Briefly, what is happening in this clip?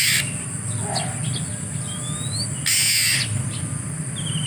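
Oriental magpie-robin calling.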